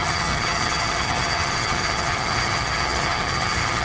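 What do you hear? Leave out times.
KitchenAid stand mixer's motor running at a steady speed, driving the pasta sheet roller attachment as a sheet of pasta dough is fed through to roll it thinner.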